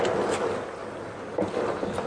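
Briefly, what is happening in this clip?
Wooden spatula stirring a wet pork and vegetable stir-fry in a large aluminium pot, the juicy vegetables sloshing and rustling, with three sharp knocks of the spatula against the pot.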